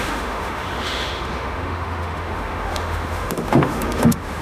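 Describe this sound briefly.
Land Rover Evoque's doors being worked: a light knock.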